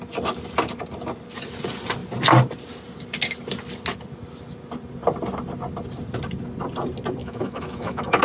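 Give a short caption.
Iron pipe clamps being fitted and screwed tight across a glued wooden cabinet: scattered metallic clicks and rattles of the clamp jaws and screw.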